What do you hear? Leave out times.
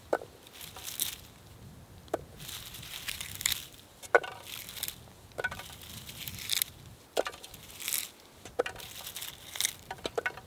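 Hands rustling through low lingonberry shrubs while picking berries, with irregular light ticks, some with a brief ring, as berries drop into a small metal pot.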